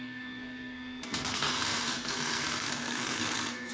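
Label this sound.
welder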